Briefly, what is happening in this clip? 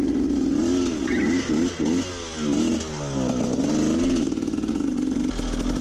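Enduro motorcycle engine running as the bike is ridden, its pitch rising and falling with the throttle, with several brief dips where the revs drop.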